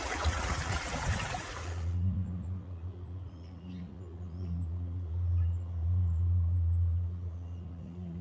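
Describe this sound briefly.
Small stream running and trickling over stones.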